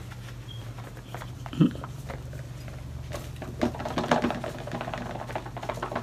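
Hands working at an AirPods box and its packaging: scattered light clicks and rustles, a single low thump about one and a half seconds in, then a busier stretch of quick crackling rustle in the second half.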